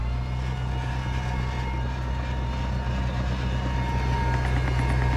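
Komatsu D31P bulldozer's diesel engine running steadily, picking up slightly in pitch just after the start, with a thin high whine over it.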